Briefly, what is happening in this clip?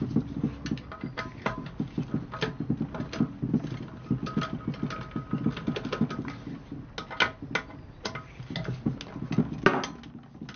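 Hand ratchet clicking rapidly in repeated runs as valve body bolts on a Ford 5R55S automatic transmission are backed out, with a few sharp metal clicks in between.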